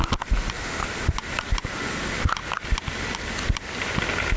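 Handling noise from a handheld camera jostled while walking: irregular sharp knocks and bumps, a few a second, over a rustling, noisy background.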